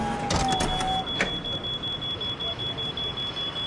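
Walk-through security metal detector alarm: a high, rapidly pulsing beep that starts about a second in and holds steady, signalling that it has detected something on the man passing through. Before it there are a short lower tone and a few sharp clicks.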